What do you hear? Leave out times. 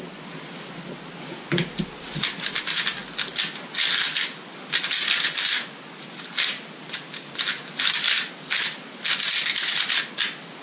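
Thunderclap v3 M magnetic speedcube being turned fast: dense runs of rapid plastic clacking from the layers snapping round, broken by short pauses.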